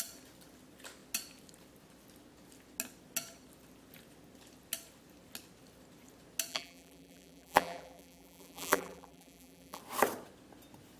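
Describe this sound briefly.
Chopsticks clicking and scraping against a ceramic bowl while stirring raw shrimp and squid in their marinade.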